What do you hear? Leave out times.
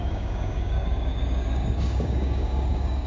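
GB Railfreight Class 66 diesel locomotive moving slowly over curved track.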